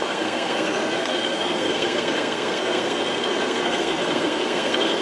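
Three-phase electric motor running steadily at about 1800 RPM on a variable frequency drive set near 60 Hz: an even hum and whir with a steady high-pitched whine.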